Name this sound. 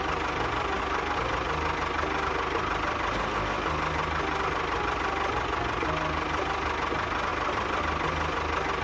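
tractor engine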